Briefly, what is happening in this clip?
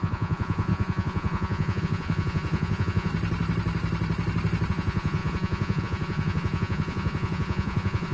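Small gasoline engine of a Harbor Freight water pump running steadily at constant speed while pumping water out through the hose.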